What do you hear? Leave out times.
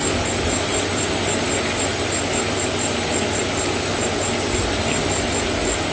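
Steady outdoor background noise.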